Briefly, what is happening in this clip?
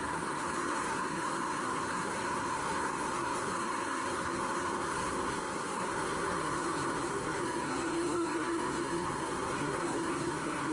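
AXYZ CNC router spindle running at speed and milling Precision Board Plus urethane sign board: a steady high whine over a rushing noise. The tone and texture shift several times.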